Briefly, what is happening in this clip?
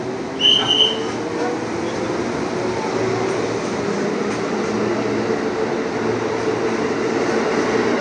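A JR 205 series electric commuter train moves past along the platform.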